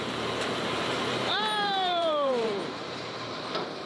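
A John Deere tractor and round baler running steadily as the raised tailgate lets a fresh round bale out. About one and a half seconds in, a voice gives one long exclamation that falls in pitch.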